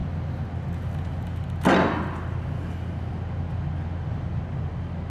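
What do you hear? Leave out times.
Steady low machine hum.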